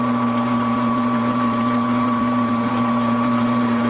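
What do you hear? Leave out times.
Grizzly gear-head metal lathe running with its spindle turning a rifle barrel blank, geared for cutting 12 threads per inch.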